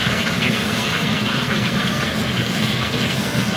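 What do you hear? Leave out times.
Steady rushing background noise throughout, with faint rustling and crinkling as a plastic-gloved hand tosses duck pieces through grated galangal in a stainless steel bowl.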